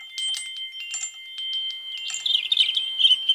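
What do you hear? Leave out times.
Chimes ringing with several steady, overlapping tones and scattered light strikes.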